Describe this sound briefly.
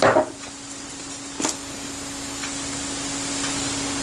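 Small objects handled on a workbench.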